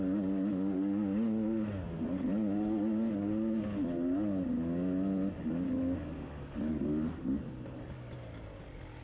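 Dirt bike engine running hard on a trail ride, its pitch rising and falling with the throttle and dipping briefly several times. Near the end it drops to a quieter, lower note.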